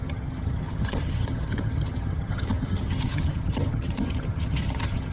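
A prairie dog shifting and nibbling in a hay-lined woven grass hut: a few faint, scattered rustles and small clicks over a steady low hum.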